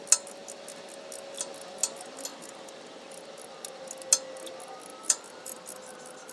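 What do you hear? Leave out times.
Scattered metallic clinks and taps of a wrench on a torque converter bolt as the bolt is worked loose and taken out from the flexplate.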